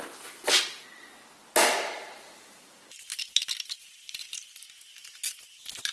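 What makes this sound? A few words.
paint tin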